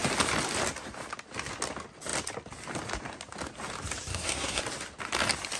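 Crumpled brown kraft packing paper crinkling and rustling as hands pull it out of a cardboard box, with a few short pauses.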